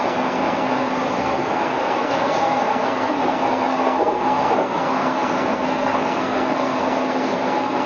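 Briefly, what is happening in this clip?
Keihan 3000 series electric train running steadily, heard from inside the car: an even rumble of wheels on rail with a steady hum and a few faint clicks.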